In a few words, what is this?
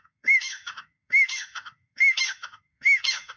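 francolin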